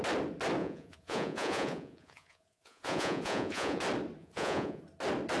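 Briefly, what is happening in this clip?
Several AR-style carbines firing on an indoor range, each shot trailing off in the range's reverberation.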